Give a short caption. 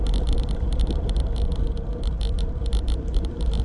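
Wind rumble and tyre noise on a handlebar-mounted action camera's microphone as a drop-bar bicycle rolls along an asphalt street, with light clicks and rattles from the bike and mount over the road surface.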